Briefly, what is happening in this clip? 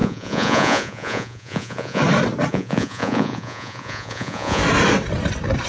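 Ice skate blades scraping and cutting across a backyard rink's ice, stroke after stroke.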